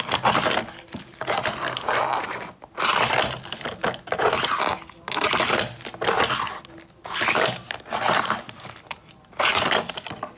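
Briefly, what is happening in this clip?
Small glass jars of diamond-painting drills being handled and stored in a plastic drawer cabinet.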